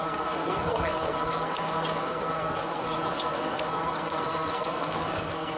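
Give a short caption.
Steady motor hum with several fixed tones over a wash of water, with scattered small clicks.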